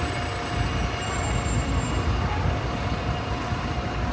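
City bus engine running amid street traffic: a steady rumble.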